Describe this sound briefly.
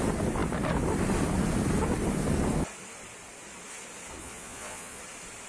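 Wind buffeting the microphone over the rush of sea water past a sailing catamaran under way.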